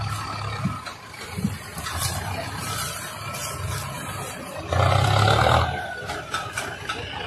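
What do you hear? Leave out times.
Farm tractor's diesel engine running under load as it pulls a trailer full of cut sugarcane across the field.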